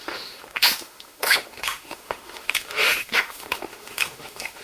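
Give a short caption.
Close-miked eating of sauce-glazed chicken drumsticks: biting, pulling meat off the bone and chewing, heard as a dense run of irregular wet smacks and clicks.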